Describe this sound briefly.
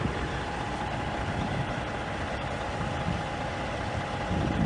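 Detroit Diesel Series 60 12.7-litre inline-six diesel engine of a Freightliner dump truck running steadily at idle, with a steady whine over the engine.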